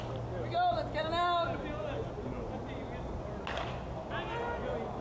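Ballpark sound with a steady low hum and voices shouting on the field about a half and one and a half seconds in, then a single sharp crack about three and a half seconds in: a bat hitting the softball for a base hit.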